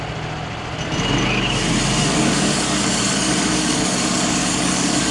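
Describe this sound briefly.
Wood-Mizer LT35 portable band sawmill running, its engine giving a steady drone.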